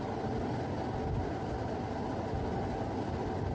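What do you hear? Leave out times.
Steady mechanical hum with a few faint steady tones, broken by a handful of short, dull low knocks.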